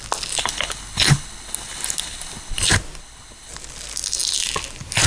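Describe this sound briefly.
Clear floam slime packed with small foam beads crunching and popping as fingers poke and press into it in a plastic tub.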